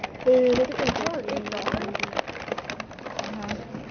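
A short hummed 'mm' about half a second in, over a busy background of voices with frequent sharp clicks and clatter.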